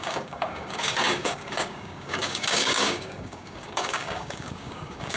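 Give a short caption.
Irregular scuffing steps and knocks as someone goes through a metal-framed glass door into a hallway, about a dozen in all.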